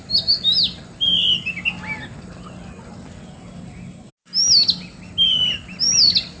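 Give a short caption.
Songbirds chirping and whistling, quick notes that sweep downward in pitch.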